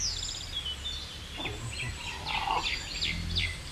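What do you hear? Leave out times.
Birds chirping and calling outdoors.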